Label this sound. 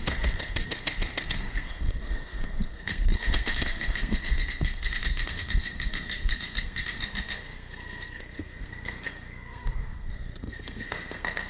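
paintball gun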